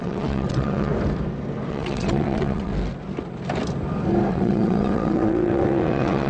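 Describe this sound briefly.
C5 Corvette's 5.7-litre V8 heard from inside the cabin during an autocross run, revving up and dropping back again and again as the car accelerates and slows between cones.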